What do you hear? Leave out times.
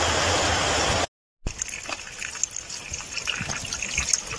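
Small forest stream running over rocks in a steady rush.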